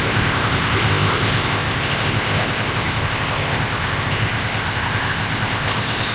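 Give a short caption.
Container freight train wagons rolling past, their steel wheels clicking steadily over the rail joints.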